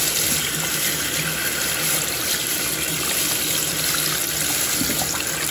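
Tap water running steadily into a stainless steel sink and splashing over a frozen block of pork fat and skin being thawed under it. The sound cuts off abruptly near the end.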